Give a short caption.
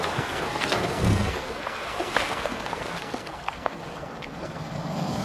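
Water splashing and churning as a group of Nile crocodiles thrash and twist while feeding on a hippo carcass in a river.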